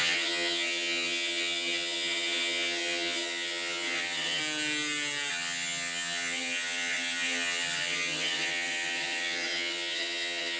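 Progress Aero Works .55 model diesel engine catching and running at high revs with its propeller. About halfway through its pitch sinks slowly as the compression screw is turned in and the engine labours, overcompressed, then climbs back up to a steady high run as the compression is backed off to the optimum setting.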